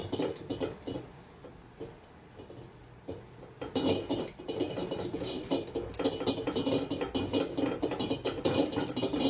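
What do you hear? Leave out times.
Metal tongs and a paper towel rubbing and scraping rapidly around the inside of a hot carbon steel wok during seasoning.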